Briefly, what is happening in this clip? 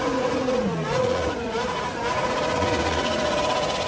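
A group of sport motorcycles revving their engines together, many engine pitches rising and falling in overlapping blips over steady idling.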